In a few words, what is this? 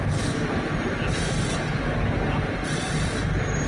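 tram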